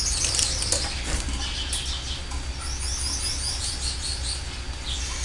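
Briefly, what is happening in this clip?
Domestic canaries singing: high, fast trills, one phrase after another, over a steady low hum, with a few short sharp clicks.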